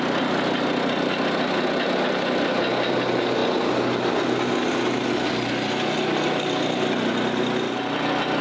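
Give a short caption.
The 13-horsepower electric-start engine of a 15-ton firewood processor running steadily.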